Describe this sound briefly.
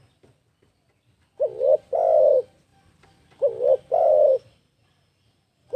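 Spotted dove (tekukur) cooing in a steady series.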